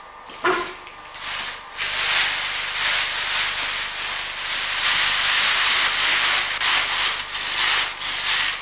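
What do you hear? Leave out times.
Dry wood shavings rustling as they are scooped up by hand and packed into an iron basket.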